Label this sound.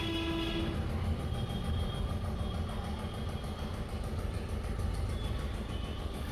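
horn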